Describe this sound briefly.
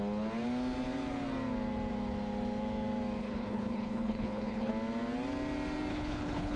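Snowmobile engine running steadily at trail speed, heard from the rider's seat, its pitch rising with the throttle and easing back several times.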